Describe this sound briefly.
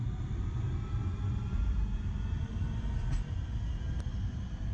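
Electric tram accelerating past, its traction motors whining in several tones that rise steadily in pitch over a loud rumble of wheels on the rails.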